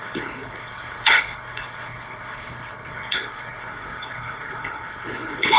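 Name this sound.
plastic toy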